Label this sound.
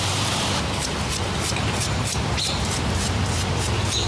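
shop towel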